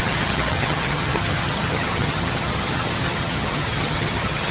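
Insects, cricket-like, chirping outdoors: a steady series of short, high chirps, a few a second, over a low rumble.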